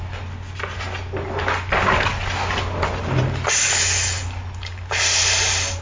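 A woman's voice giving two drawn-out voiceless hisses, the 'ks' phonic sound of the letter X sounded out in a children's phonics lesson, about 3.5 and 4.5 seconds in, under a faint steady mains hum.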